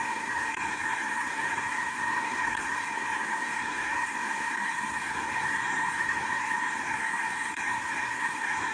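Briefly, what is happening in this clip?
Thermomix food processor running its sauté of butter and chopped vegetables: a steady whine with hiss, unchanging throughout.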